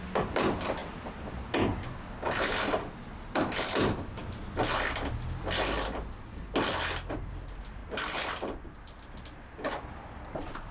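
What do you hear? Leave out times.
Ratchet wrench tightening a bolt through a timber batten on the van's steel wall.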